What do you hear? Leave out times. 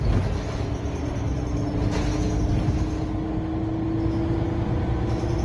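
Onboard sound of a Scania OmniCity CN94UB single-deck bus under way: its diesel engine and transmission run with a steady low rumble, their pitch rising several times as the bus accelerates.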